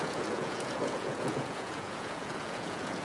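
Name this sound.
thunderstorm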